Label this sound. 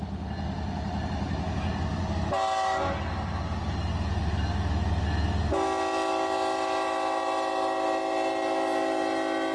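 train horn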